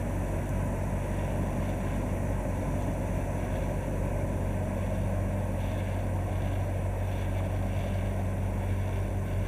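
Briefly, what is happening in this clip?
Bobcat A300 skid steer's diesel engine running steadily as the machine drives and turns.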